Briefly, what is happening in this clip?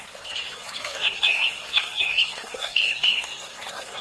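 Small songbirds calling in quick series of short, sharp chirps, with scattered higher single notes.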